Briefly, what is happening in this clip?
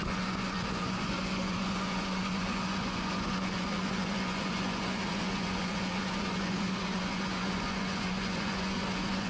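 Kubota ARN460 combine harvester running steadily under load while harvesting rice, heard from inside its cab.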